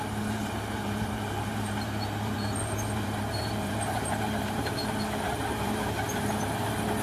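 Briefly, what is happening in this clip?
Diesel engine of a Caterpillar D6R XL crawler bulldozer running steadily under load as it pushes a blade-load of earth down a slope, growing slowly louder as the machine comes closer.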